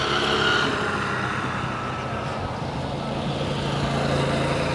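Steady low hum of an engine or motor running, even in level.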